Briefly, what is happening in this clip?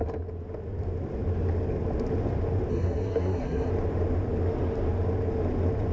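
Steady wind and road rumble on a bike-mounted GoPro's microphone while the bicycle is ridden.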